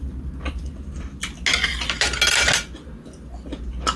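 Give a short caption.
Close-up chewing and mouth sounds of a man eating tofu stew wrapped in seasoned laver, with scattered sharp clicks of chopsticks and dishes.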